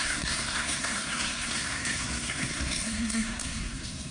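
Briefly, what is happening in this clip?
An audience clapping.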